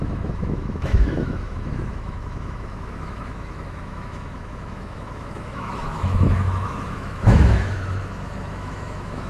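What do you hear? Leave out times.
Motorcycle engine, the riders' Honda Africa Twin, running steadily at low speed, with a handful of short knocks and bumps over it.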